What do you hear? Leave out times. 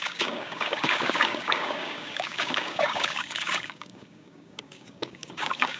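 Wet gritty sand-and-cement chunks crumbled and dipped by hand in a bucket of water.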